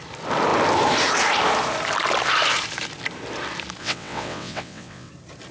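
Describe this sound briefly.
Hands crumbling grainy dried red dirt into a basin of water and swishing it into mud.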